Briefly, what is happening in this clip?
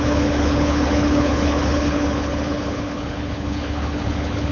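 060-EA electric locomotive running while shunting: a steady hum over a low rumble.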